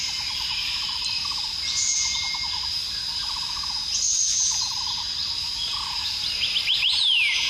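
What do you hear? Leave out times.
Insect and bird chorus.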